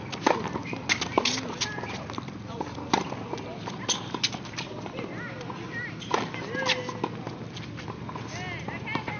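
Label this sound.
tennis ball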